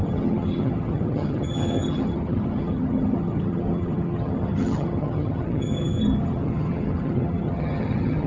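Modernized Otis hydraulic elevator car travelling upward: a steady low hum and rumble of the ride. Short high beeps sound twice.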